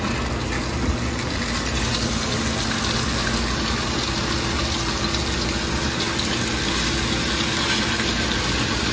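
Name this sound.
frying food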